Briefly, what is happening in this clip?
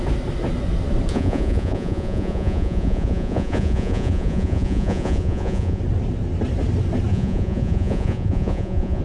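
Train running along the tracks: a steady low rumble with a rapid clickety-clack of wheels over the rails.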